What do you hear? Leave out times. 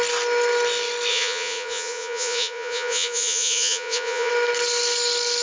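Sandpaper rubbing on a wooden wheel pattern spinning on a wood lathe: a loud rasping hiss that rises and falls as the paper is pressed on and eased off. Under it runs the lathe's steady high whine.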